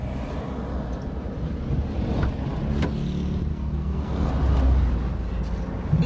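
A motor vehicle engine running with a steady low rumble, growing louder about five seconds in, with one sharp click about three seconds in.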